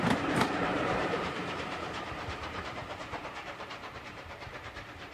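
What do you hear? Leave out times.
Passenger coaches of a steam-hauled train rolling past, their wheels clicking sharply over rail joints.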